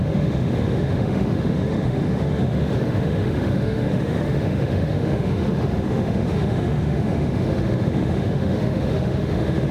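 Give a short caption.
Airliner cabin noise at a window seat during descent: a steady rumble of engines and rushing air.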